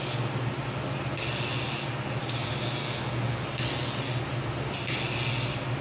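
TIG torch fusion tack-welding mild-steel pie-cut exhaust pipe sections with no filler rod. There are five short hissing arc bursts, roughly a second apart, over a steady low hum from the welder.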